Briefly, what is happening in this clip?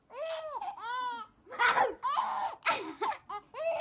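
Baby vocalizing in a run of high-pitched squeals and babble, starting after a short quiet moment.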